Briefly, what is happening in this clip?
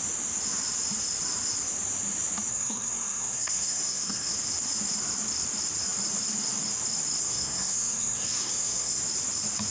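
Insects chirping.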